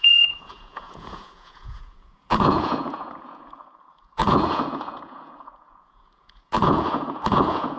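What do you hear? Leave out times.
Glock 19 9 mm pistol shots outdoors.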